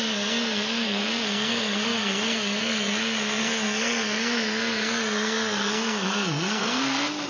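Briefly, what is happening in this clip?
Open four-wheel-drive pulling truck's engine at full throttle, hauling a weight-transfer sled.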